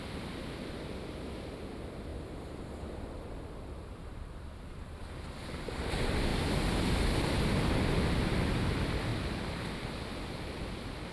太麻里海岸, Taimali Township - Waves
Waves, at the beach